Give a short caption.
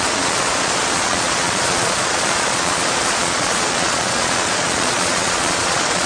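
Floodwater pouring over a low dam's spillway into churning whitewater: a loud, steady, unbroken rush.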